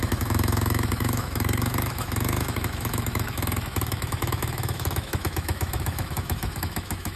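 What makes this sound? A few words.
engine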